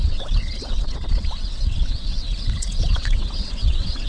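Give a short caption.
A steady high-pitched chorus of frogs, over low rumbling and the splashing and sloshing of water and mud, with scattered knocks.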